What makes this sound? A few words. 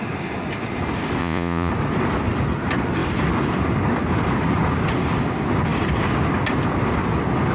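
wind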